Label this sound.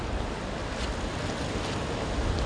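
bicycle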